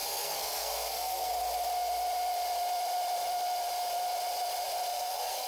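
Air-driven, 3D-printed two-stage centrifugal compressor running: a loud hiss of compressed air driving its turbine, with a steady whine from the spinning impellers that steps up about half a second in and holds. This is a test run whose output the builder calls very poor.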